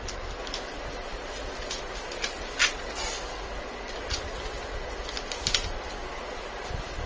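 A sheet of paper being folded and pressed flat by hand: scattered short crinkles and rustles, over a steady low background rumble.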